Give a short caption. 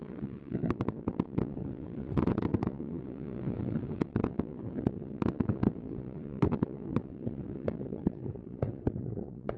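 Fireworks bursting.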